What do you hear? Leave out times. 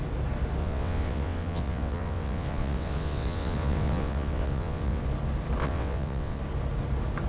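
Steady low hum of a lecture room, with a few faint scattered clicks.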